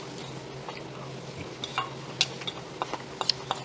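Metal spoon scraping and clinking in a stainless steel bowl as rice is scooped and mixed, with several sharp clinks in the second half over a steady low room hum.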